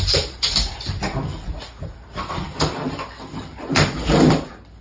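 XL Bully dog pouncing on and mouthing inflated rubber balloons on a laminate floor: a series of irregular knocks and scuffs, loudest about four seconds in as it gets a balloon in its mouth.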